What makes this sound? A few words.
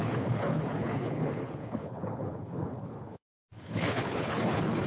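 rumble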